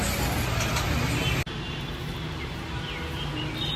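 Busy bazaar street ambience: a steady low traffic hum with background voices. It cuts off abruptly about one and a half seconds in, giving way to a quieter steady outdoor hum with a few faint high chirps.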